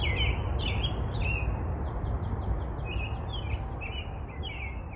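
Several garden songbirds chirping and singing in an overlapping chorus, with a quick run of short repeated notes about three seconds in, over a low steady rumble.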